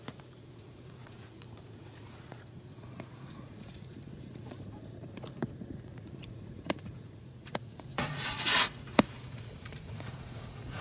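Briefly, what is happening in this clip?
Sparse crackles and pops from the fire burning under a brick pizza oven's floor, over a low steady hum.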